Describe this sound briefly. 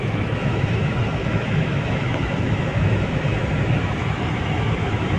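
Engine and road noise heard from inside a moving vehicle's cabin: a steady low rumble.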